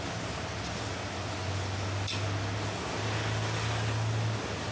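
Hand spreading coloured aquarium sand in a glass tank: one sharp click about two and a half seconds in, then a soft rustle of sand a second later, over a steady low hum.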